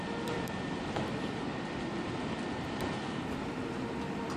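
Airbus A380-800 rolling on the ground after landing, heard from inside the cabin: a steady rumble of engines and wheels, with a few light clicks and rattles from the cabin trim.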